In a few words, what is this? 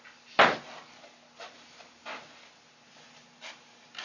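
knock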